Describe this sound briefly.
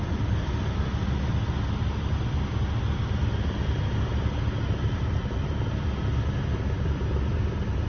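Steady engine and airframe drone inside a light aircraft's cabin in flight: a deep, even rumble with a faint steady whine above it.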